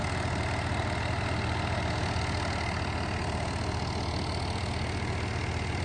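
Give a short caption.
Fiat 480 tractor's three-cylinder diesel engine running steadily at a low, even speed.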